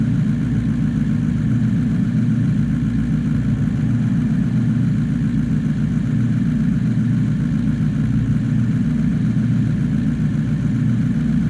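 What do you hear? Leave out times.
Vehicle engine running steadily, a continuous low drone.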